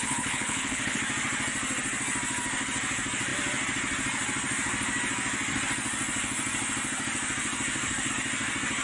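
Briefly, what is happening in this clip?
Sawmill wood-cutting machinery running with a steady, even drone.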